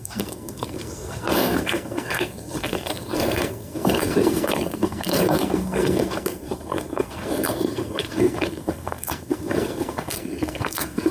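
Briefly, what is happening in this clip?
Close-miked eating sounds: a man chewing and biting mouthfuls of rice and egg curry eaten by hand, wet smacking and clicking of the mouth in an irregular run.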